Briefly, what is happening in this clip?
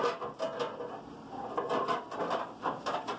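Dishes being washed by hand in a kitchen sink: water splashing while dishes and utensils clink and knock against each other and the basin.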